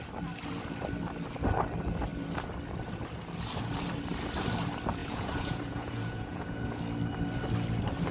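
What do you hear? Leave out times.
A small motor boat's engine running at a steady cruising speed, with water splashing along the hull and wind buffeting the microphone.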